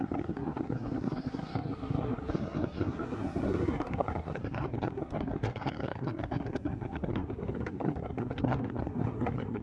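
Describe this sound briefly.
Wind buffeting the microphone of a moving motorcycle, with the motorcycle's engine running steadily underneath.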